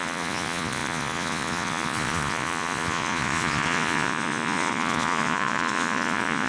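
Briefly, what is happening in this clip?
Outdoor road traffic noise.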